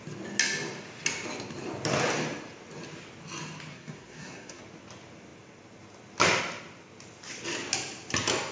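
Plastic security camera housings and cable plugs being handled on a tabletop: a series of sharp clicks and knocks with rustling between them, loudest about half a second in and in a cluster near the end.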